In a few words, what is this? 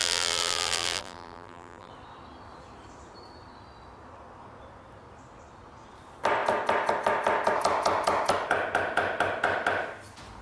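drill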